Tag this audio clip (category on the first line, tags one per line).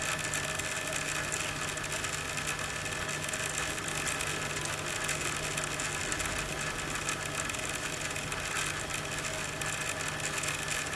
Sound effects > Objects / House appliances
heating
hydraulics
mechanics
mechanism
pipes
system
water